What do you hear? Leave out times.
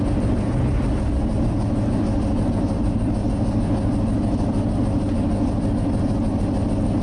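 A steady, loud mechanical rumble with a hiss over it, unchanging throughout.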